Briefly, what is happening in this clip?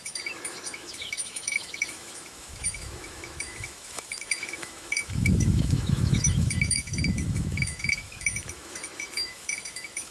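A small metal bell on a hunting dog's collar jingling in irregular clinks as the dog moves about tracking scent.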